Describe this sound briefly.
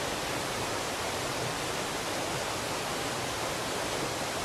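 A mountain stream pouring down a rocky cascade as white water, a steady, unbroken rush of water.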